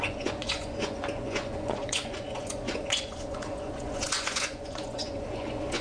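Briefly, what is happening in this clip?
Close-miked chewing and crunching of hard-shell tacos: a steady run of small crisp clicks.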